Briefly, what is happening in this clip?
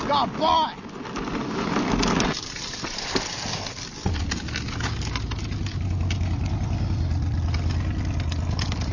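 Rolling rattle and rumble from a Razor drift trike's wheels on pavement as a husky pulls it along.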